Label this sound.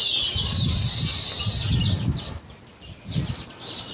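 birds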